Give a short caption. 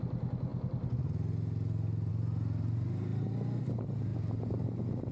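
Honda Rebel 500's parallel-twin engine running at a low, steady, evenly pulsing note.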